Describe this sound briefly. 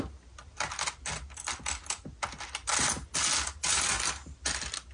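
Small hard plastic clicks and rattles of LEGO pieces being handled and pressed onto the model.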